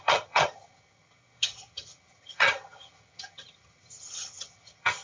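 Stack of card stock knocked edge-down on a hard surface to square it: five quick knocks at about four a second, then a single knock a couple of seconds later and a lighter one near the end, with a brief papery rustle just before it.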